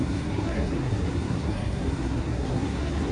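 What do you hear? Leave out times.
Steady low rumble of nearby road traffic, with no distinct events.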